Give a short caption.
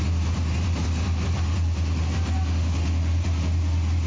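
1966 SS's 383 stroker V8 idling steadily, a constant low engine hum.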